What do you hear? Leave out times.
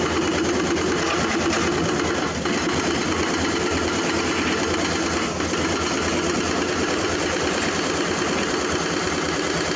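Diesel engines of hydraulic excavators running steadily while they dig in broken rock.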